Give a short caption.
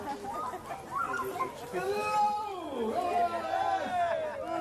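Crowd chatter: several voices talking and calling over one another, none clearly in front.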